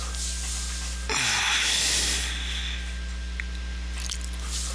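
A person breathing out heavily through the nose once, about a second in, lasting about a second, close to a headset microphone, over a steady low hum.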